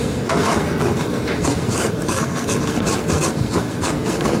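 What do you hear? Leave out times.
Soft pastel stick scraping across Sennelier La Carte pastel card in many short, quick strokes in clusters.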